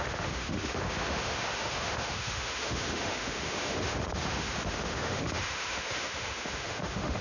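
Small waves washing up onto a sandy beach, with wind buffeting the microphone in uneven gusts.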